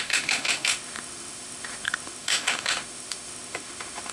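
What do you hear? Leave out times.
Small plastic Littlest Pet Shop figurines tapping on a hard surface as they are hopped along.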